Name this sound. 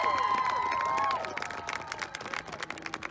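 band and applause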